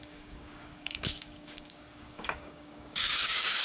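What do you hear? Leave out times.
Compressed air blasting from an air-gun nozzle onto a Stihl 031AV chainsaw power head.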